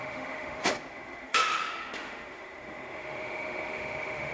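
A sharp crack a little under a second in, then a metal baseball bat striking a pitched ball with a ringing ping about one and a half seconds in, over a steady hum.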